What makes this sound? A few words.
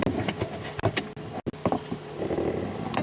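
clicks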